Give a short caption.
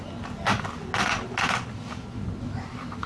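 Irregular light plastic clicks and rattles from a Thomas Cranky toy crane as its hook is raised by hand.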